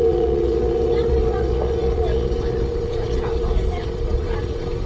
傅鐘, National Taiwan University - Bell
At the university, Bell
Zhoushan Rd, 傅鐘